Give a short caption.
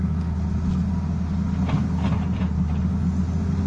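Tata Hitachi 220 excavator's diesel engine running steadily with a deep hum while the bucket digs rocky soil. A few sharp knocks of the bucket against rock come through.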